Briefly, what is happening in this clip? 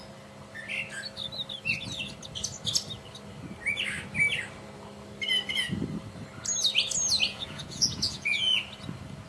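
Brown thrasher singing.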